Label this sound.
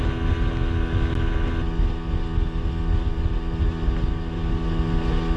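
motorboat engine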